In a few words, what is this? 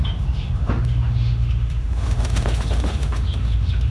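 duckling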